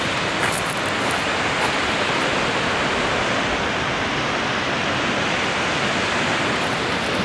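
Steady, even rushing noise with no pitch, with a few short clicks near the start and near the end.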